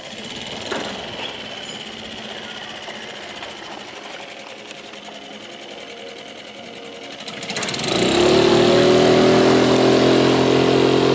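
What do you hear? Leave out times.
Small Suzuki outboard motor on an inflatable catamaran, running slowly.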